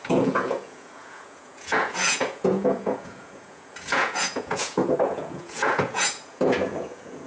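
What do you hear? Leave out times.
A kitchen knife cutting bitter melons (goya) in half lengthwise on a cutting board: irregular cutting strokes and knocks of the blade on the board.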